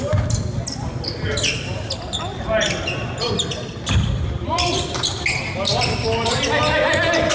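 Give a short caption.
Basketball bouncing on a hardwood gym floor during play, with players' indistinct calls and shouts, all echoing in a large gym.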